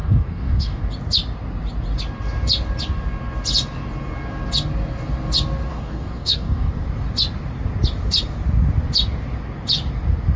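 Eurasian tree sparrows chirping: short, sharp single chirps repeated about once or twice a second, over a low steady rumble.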